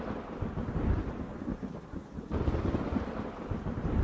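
Thunderstorm: steady rain under loud rolling thunder, with a new roll of thunder building about two and a half seconds in.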